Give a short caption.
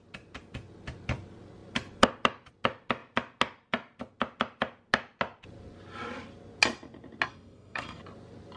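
Chinese cleaver cutting a red pepper on a wooden cutting board.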